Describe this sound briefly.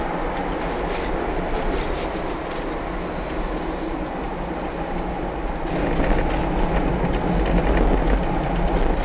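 Steady low rumble and road noise of a moving vehicle, continuous at an even level with no distinct knocks or horn.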